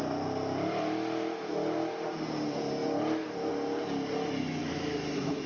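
Off-road 4x4's engine running hard, its revs rising and falling repeatedly.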